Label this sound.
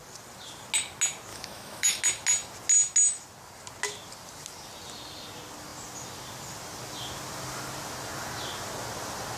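drill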